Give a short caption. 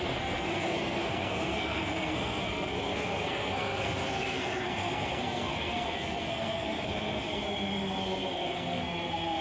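Osaka Metro subway train moving along the platform.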